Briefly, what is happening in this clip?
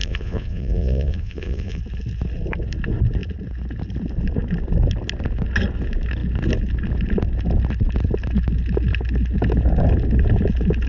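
Underwater sound on a reef: a steady low rush of water with scattered faint crackling clicks.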